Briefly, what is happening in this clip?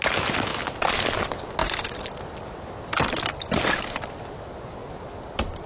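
A string of stone impacts, one after another: sharp cracks and knocks of stone striking stone, some breaking apart in a short crumbling spill of fragments, over a steady background ambience.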